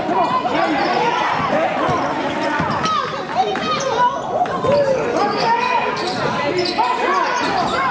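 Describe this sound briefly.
Live basketball play on a hardwood gym floor: the ball being dribbled and bounced, with many short squeaks and players and spectators calling out, all echoing in the gym.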